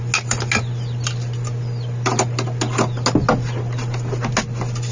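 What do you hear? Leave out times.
Plastic switch cover plates being fitted onto wall switch boxes: a scattering of light plastic clicks and taps.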